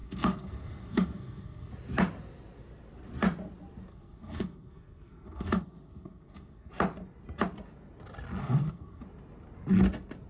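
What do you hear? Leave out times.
Kitchen knife chopping vegetables (onion, potato, mushroom, chili peppers) on a cutting board.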